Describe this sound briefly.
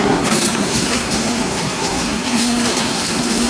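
Water running steadily from a kitchen sink's small filtered-water faucet into a glass measuring cup.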